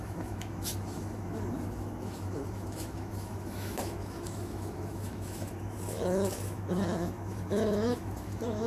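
Beagle puppies play-fighting on a tile floor: scuffling with a few sharp clicks early on, then short play growls and whines in the last three seconds.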